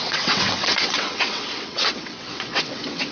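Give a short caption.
Scattered scuffs, clicks and knocks of hiking shoes and a backpack against rock as a hiker squeezes through a narrow rock crevice.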